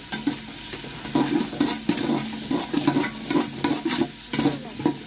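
Sliced onions sizzling as they fry in oil in a metal pot, with a flat metal spatula stirring them in repeated scraping strokes against the pot's side and bottom.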